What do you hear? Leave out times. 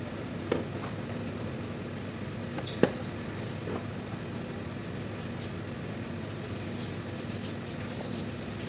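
Metal parts of solenoid valves and brass valve blocks being handled: scattered sharp clicks and knocks.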